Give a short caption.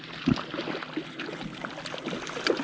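Water lapping and trickling close by, with many small irregular clicks and splashes, a few a little louder.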